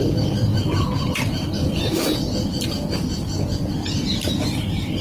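Eating noises from someone chewing and picking food by hand: a sharp click about a second in and a short, wet mouth smack about one and a half seconds in, over a quiet background.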